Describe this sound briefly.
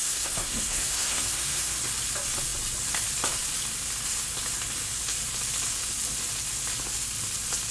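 Pork belly slices sizzling steadily on a hot grill pan, with occasional light clicks as chopsticks turn the pieces.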